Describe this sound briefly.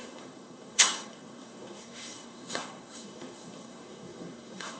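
White athletic tape being pulled off the roll and torn while a foot is taped: several short crackly rips.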